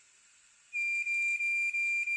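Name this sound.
hard drive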